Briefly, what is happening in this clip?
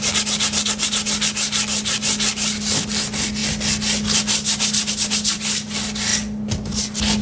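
Hand sanding with a folded piece of sandpaper: rapid back-and-forth rubbing strokes along the repair groove of a polyethylene kayak hull, scuffing the surface so the next epoxy coat will bond. The strokes stop briefly a few times.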